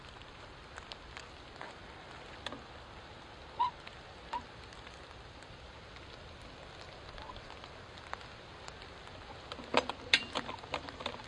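Low outdoor ambience picked up on DIY binaural earbud microphones: a steady faint hiss with scattered light ticks, two short chirps about three and a half and four and a half seconds in, and a quick cluster of louder clicks and crackles near the end.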